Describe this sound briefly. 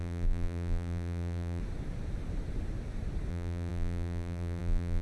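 Steady, loud rushing noise, heaviest in the low end, with no distinct events or tones.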